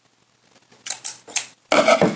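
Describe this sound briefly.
Scissors snipping off the surplus fishing line at a table: faint small clicks.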